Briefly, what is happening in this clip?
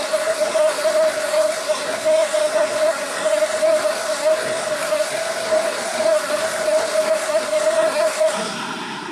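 Resanta PS-1500/20 construction vacuum cleaner's motor starting up on its own in automatic mode, triggered by the load on its tool socket.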